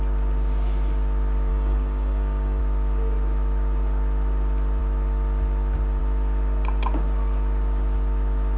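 Steady electrical mains hum with a row of even overtones. Over it, two pairs of quick computer mouse clicks, one near the start and one about six and a half seconds in.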